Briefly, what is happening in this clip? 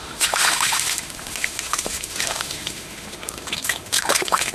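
Wet mud squelching and sloshing in short, irregular bursts as bare feet step into it and hands dig through it.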